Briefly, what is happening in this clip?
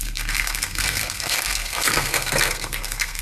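Plastic biscuit wrapper of an Oreo packet crinkling and crackling as hands tear it open and pull the biscuits out.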